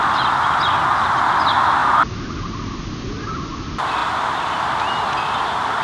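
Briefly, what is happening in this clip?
Small birds giving short, scattered high chirps over a steady rushing background of wind or distant surf.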